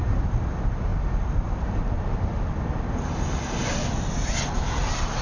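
Wind buffeting the microphone, a steady low rumble. About three seconds in, a higher hiss joins it.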